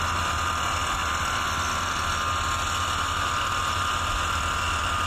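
Engine of a power sprayer running steadily at a distance while blowing sulphur spray mist: a low steady hum under an even hiss.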